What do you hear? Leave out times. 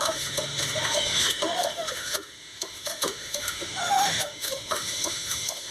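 Small clicks and knocks of hands pushing a cover into place over a jeep's wiper linkage. Short calls are heard a few times in the background.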